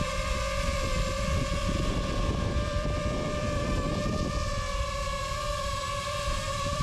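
DJI FPV quadcopter hovering close by: its propellers give a steady, high, buzzing whine over a rough low rumble of prop wash buffeting the microphone.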